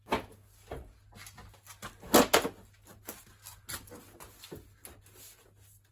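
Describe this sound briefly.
Hard plastic car trim being handled and fitted, the plastic inner wheel-arch liner and body panels knocking, clicking and scraping as they are pushed into place. The knocks come at irregular intervals over a faint steady low hum.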